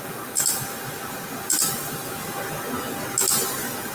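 Computer mouse clicking three times, each click a quick pair of ticks, over near silence.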